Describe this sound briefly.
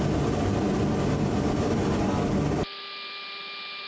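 Loud steady noise of the C-130J's turboprop engines heard in the cockpit while taxiing.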